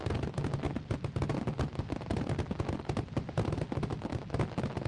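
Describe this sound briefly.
Aerial fireworks shells bursting in a dense, unbroken barrage, many loud bangs running together with no pause: the rapid-fire finale of a fireworks display.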